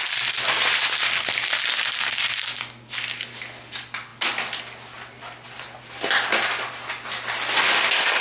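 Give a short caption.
Thin phone book pages being crumpled by hand into balls, in several long bouts of crackly crinkling with short pauses between.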